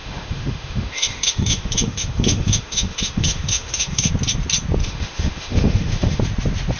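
Handling and rustling noises at a workbench, with a rapid run of high clicks, about five a second, that starts about a second in and fades after about four seconds.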